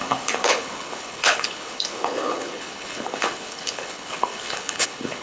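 A person chewing a crunchy snack: faint, irregular crunches and small clicks.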